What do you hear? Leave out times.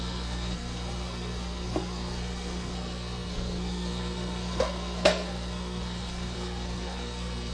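Steady low hum, broken by a few sharp knocks.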